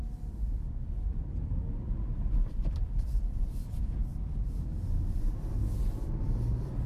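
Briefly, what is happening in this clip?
Inside the cabin of a 2016 Cadillac ATS-V coupe: its twin-turbo V6 pulls hard several times, its note rising with each pull and breaking off for a manual gear change, over a steady low drone of tyre and road noise.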